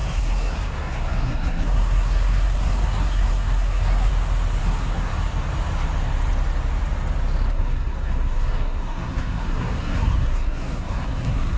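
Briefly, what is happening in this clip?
Semi truck's diesel engine running with a steady low rumble while the truck is driven into its parking spot.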